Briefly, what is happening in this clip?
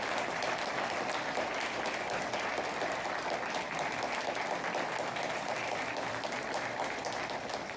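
Audience applause in an auditorium.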